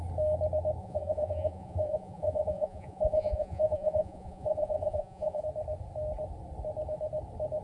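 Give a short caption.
Morse code (CW) from an amateur radio transceiver's speaker: a single steady-pitched beep keyed in dots and dashes over a band of receiver hiss.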